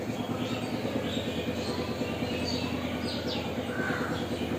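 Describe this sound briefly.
Small bird giving faint, high chirps.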